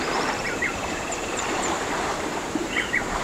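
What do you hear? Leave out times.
Rainforest riverbank ambience: many short bird chirps and whistles, with a thin steady high tone underneath.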